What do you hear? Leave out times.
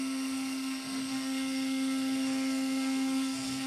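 CNC mill spindle running with a steady high hum while a straight flank end mill cuts a Delrin gear blank.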